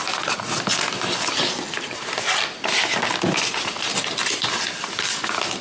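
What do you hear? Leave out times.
Kraft paper and paperboard rustling and crinkling as they are folded and creased by hand, with many small, irregular crackles and taps.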